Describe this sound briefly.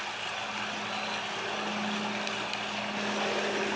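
Locomotive running steadily: a constant low hum that holds one pitch throughout.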